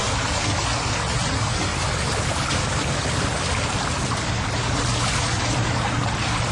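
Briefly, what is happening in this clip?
Steady hiss of running water.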